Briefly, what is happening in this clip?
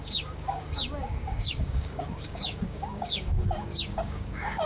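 A bird chirping over and over.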